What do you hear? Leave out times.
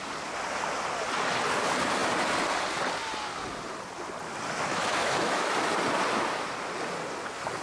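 Small sea waves breaking and washing up onto a gravelly beach.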